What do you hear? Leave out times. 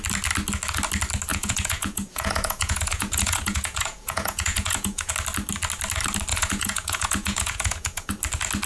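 Fast typing on a custom 60% mechanical keyboard with clicky Kailh BOX White switches, DSA keycaps, an aluminium plate and a plastic case: a dense, continuous stream of sharp clicks. Before it, a few faint clicks.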